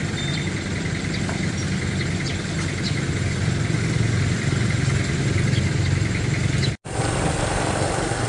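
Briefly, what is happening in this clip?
Steady rumble from a moving motorcycle: the engine hum is mixed with wind on the microphone.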